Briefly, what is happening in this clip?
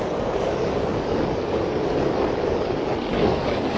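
Wind buffeting the camera's microphone: a steady, loud noise without pauses.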